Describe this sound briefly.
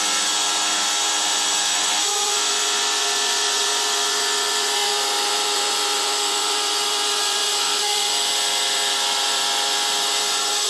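CNC router carving V-grooves into a wooden cabinet-door panel with a V-bit. The spindle gives a steady loud whine with the hiss of the bit cutting wood.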